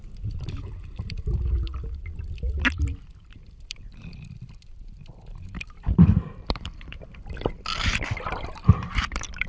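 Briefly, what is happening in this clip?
Underwater sound picked up by a spearfisher's camera.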